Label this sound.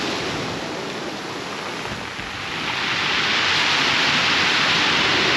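ocean waves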